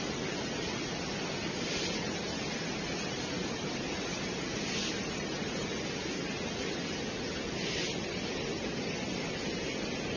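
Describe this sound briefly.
Flash-flood torrent of muddy river water rushing, a loud, steady noise of water with no let-up.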